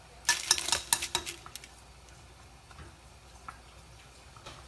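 Chopsticks stirring noodles in a pot, clacking against the pot's sides: a quick flurry of clacks from about half a second to a second in, then a few scattered taps.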